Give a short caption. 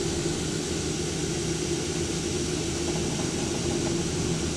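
Inside the upper deck of a moving double-decker bus: the engine and drivetrain hum steadily under road noise.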